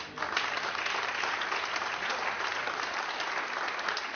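Audience applauding: clapping breaks out suddenly at the start and holds steady.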